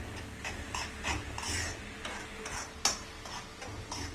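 A metal spoon stirring and scraping chopped onions around a steel kadai, about three strokes a second, with a sharper clink of spoon on pan about three seconds in. The onions are sautéing in oil and butter, with a light sizzle under the strokes.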